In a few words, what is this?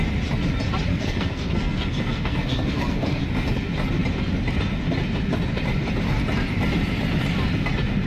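steam train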